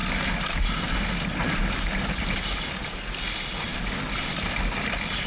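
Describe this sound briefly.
Dirt bike engine running with a steady low hum as the bike rolls down a rutted trail, with wind on the microphone and a few sharp knocks from bumps.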